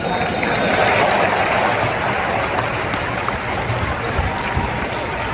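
Large football stadium crowd: a steady din of many voices with clapping, swelling a little between a half and two and a half seconds in.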